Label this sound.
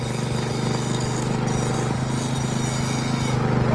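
engine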